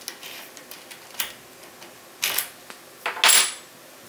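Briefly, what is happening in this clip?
A key drawn out of a BKS PZ 88 pin-tumbler cylinder with a short clicking rattle.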